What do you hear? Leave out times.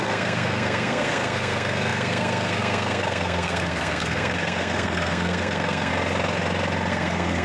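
Arctic Cat Prowler 700 XTX UTV engine running steadily at low speed.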